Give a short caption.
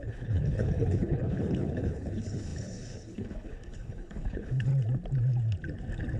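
Underwater ambience heard through a submerged camera.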